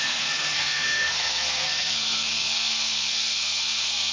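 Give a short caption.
Horizontal log sawmill cutting lengthwise through a log: a steady, loud, high hiss of the blade in the wood over the even hum of the saw's motor.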